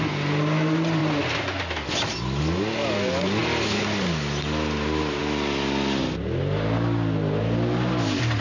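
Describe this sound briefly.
Side-by-side UTV engine revving up and down again and again as the throttle is worked.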